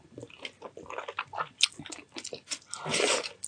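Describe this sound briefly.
Close-up eating sounds: a person chewing and biting a mouthful of fried rice and meat dipped in vinegar, with many short wet clicks and smacks.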